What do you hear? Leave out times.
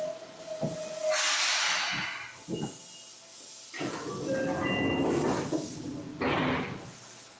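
Inside a Seibu 2000 series electric commuter train car.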